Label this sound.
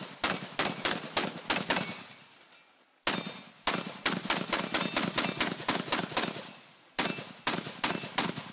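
rifle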